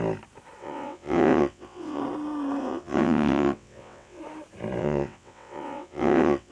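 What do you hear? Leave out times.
Pigs grunting and squealing.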